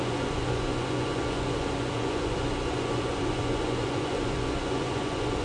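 Steady low hiss with a faint electrical hum: the recording's background noise, with no other event.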